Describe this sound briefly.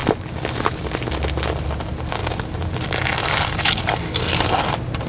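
Eating a sugar-coated Korean corn dog close to the microphone.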